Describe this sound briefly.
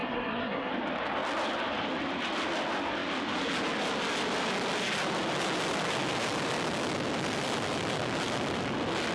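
Jet noise from a Su-30MKM fighter's twin engines during a display flight.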